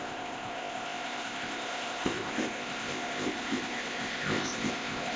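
Rail noise from electric locomotives moving on the tracks: a steady hum over a rumble that grows louder, with a few knocks of wheels over rail joints from about halfway.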